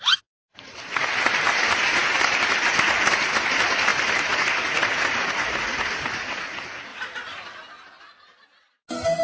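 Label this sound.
applause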